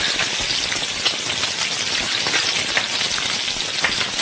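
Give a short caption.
An egg sizzling as it fries into an omelette.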